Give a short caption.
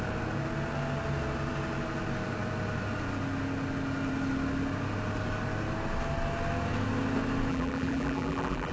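Heuliez GX 127 city bus engine idling while the bus stands at a stop.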